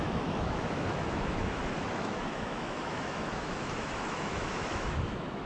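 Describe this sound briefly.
Ocean surf washing up a sandy beach, a steady rushing noise, with wind buffeting the microphone.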